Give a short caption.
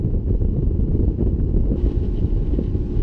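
Wind buffeting the microphone as a bass boat runs at speed over the lake, with the drone of its outboard motor underneath. The wind noise is loud and gusty.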